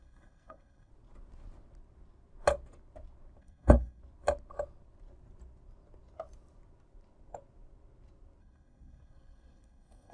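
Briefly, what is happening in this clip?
Scattered light clicks and knocks of plastic and metal as a Lenovo IdeaPad G50-70 laptop's display hinges are handled and fitted into the base.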